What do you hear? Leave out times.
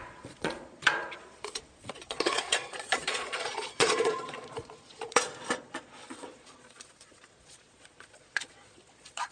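Metal clattering of a stainless steel saucepan on a camp stove's grate and a spoon against a tin can, some strikes leaving a short ringing tone.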